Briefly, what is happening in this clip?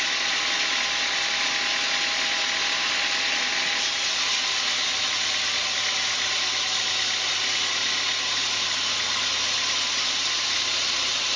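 Horizontal band sawmill running steadily, its blade sawing through a hard small-leaf acacia log.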